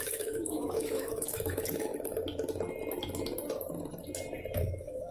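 Chilled full-cream milk poured in a thin stream from a jug into a mixer-grinder jar, a faint, steady splashing trickle.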